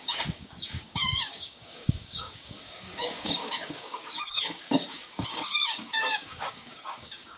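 A dog playing with an orange toy: a series of short, high, wavering squeaks, loudest about four and a half to five and a half seconds in, over a faint steady high hiss.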